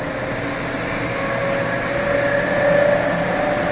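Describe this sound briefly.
Meitetsu 100 series electric train heard from inside a motor car: its Mitsubishi GTO-VVVF inverter and traction motors give a tone that rises slowly over the rail running noise as the train gains speed, growing a little louder.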